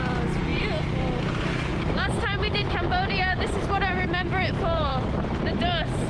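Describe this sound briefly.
Motorbike engine running with steady wind rush on the microphone while riding a dirt road.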